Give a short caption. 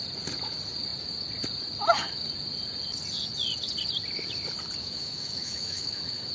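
Steady high-pitched trill of crickets in the grass.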